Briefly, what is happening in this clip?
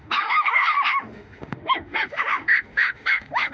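Young puppies yelping in rapid, high-pitched calls.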